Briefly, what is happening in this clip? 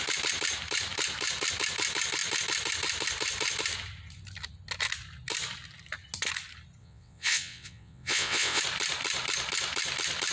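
Gas-powered airsoft pistol firing rapid strings of sharp shots: a long fast run.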